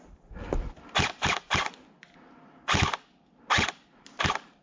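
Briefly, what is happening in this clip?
Airsoft guns firing.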